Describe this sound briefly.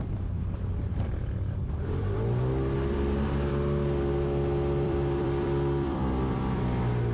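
Side-by-side UTV engine running hard across sand dunes, heard from the cab with wind noise.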